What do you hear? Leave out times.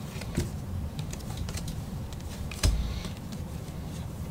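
A stack of 2021 Donruss Elite football trading cards being slid and flicked through by hand: faint clicks and rustles as the cards pass one another.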